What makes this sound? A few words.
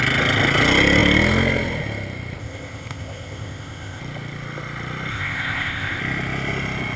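ATV engine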